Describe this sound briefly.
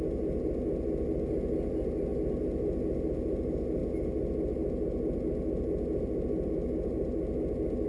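Diesel-electric locomotive's engine idling steadily with a deep, even rumble.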